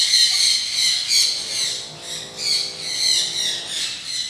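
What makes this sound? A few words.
bird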